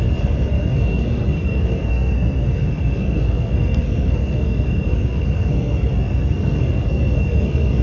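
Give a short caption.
Steady jet cabin noise inside an Embraer 175 regional jet on final approach to landing. A deep rumble of its twin turbofan engines and the airflow carries a thin steady whine high above it.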